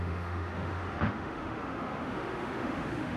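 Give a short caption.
Road traffic: cars passing in slow swells of tyre and engine noise.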